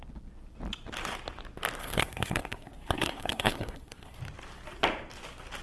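Plastic food packaging crinkling and rustling as it is handled, in irregular crackly bursts.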